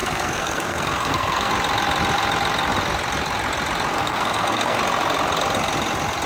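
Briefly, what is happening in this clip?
Semi truck's diesel engine running.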